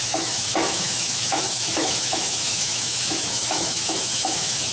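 Onions, green chillies and tomato chunks sizzling in olive oil in a non-stick frying pan, a steady high hiss, with irregular soft knocks of a wooden spatula against the pan, the loudest one under a second in.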